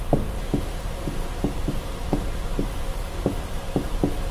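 Dry-erase marker writing on a whiteboard: a run of short, faint ticks and squeaks, about three a second at uneven spacing, over a steady low room hum.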